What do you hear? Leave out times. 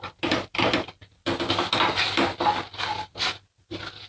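Silicone spatula stirring and scraping crumbled paneer and melting sugar around a nonstick pan as it roasts for burfi, in short irregular strokes with brief gaps between them.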